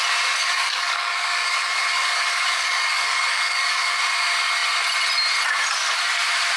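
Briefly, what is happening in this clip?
Electric train running noise heard from the driver's cab of Tobu Tojo Line set 51005, sped up sixfold.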